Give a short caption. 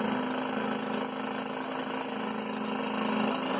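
Scroll saw running while its blade cuts through MDF. A steady motor hum sits under the rasp of the blade in the board, swelling and easing a little as the piece is fed.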